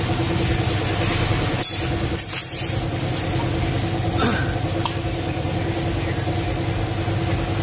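A steady, even machine drone like an engine running at idle, with a few short metallic clicks and taps as a hand tool works on a scooter's open cylinder head.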